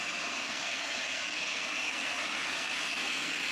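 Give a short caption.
Propeller aircraft's piston engine running at taxi idle.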